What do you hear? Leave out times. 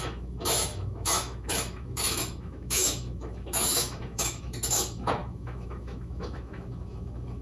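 Hand ratchet clicking in short bursts on its back-strokes as bolts on a windshield pillar are worked.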